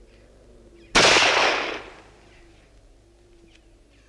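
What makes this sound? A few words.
gunshot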